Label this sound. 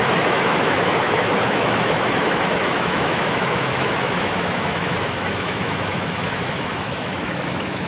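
water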